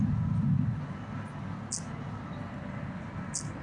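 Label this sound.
background noise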